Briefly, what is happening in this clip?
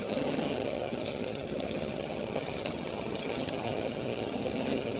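KTM enduro dirt bike engine running as the bike rides a gravel trail, its pitch rising and falling with the throttle, with a few sharp clatters from the trail.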